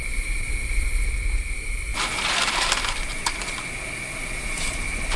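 Portable gas stove burner running with a steady low roar, with a brief rustle about one and a half seconds in and a few light clicks.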